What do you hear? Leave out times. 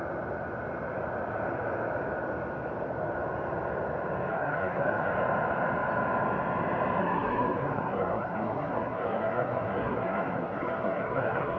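Boeing 757-200 on final approach with its gear down: a steady jet engine whine with a few tones that slowly fall in pitch.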